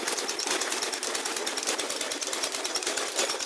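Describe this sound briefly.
Engine-driven tubewell pump running with a rapid, steady knocking beat, and water gushing hard from the outlet pipe into the channel.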